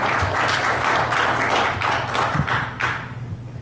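Congregation applauding, the clapping dying away about three seconds in.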